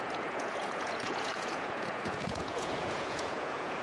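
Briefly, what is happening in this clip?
Steady rush of a shallow, riffled creek flowing.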